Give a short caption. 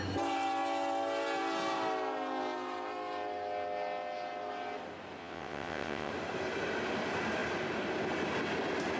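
Arkansas & Missouri SD70ACe diesel locomotives pass close by sounding their multi-note air horn.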